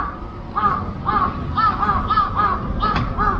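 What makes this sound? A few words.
crow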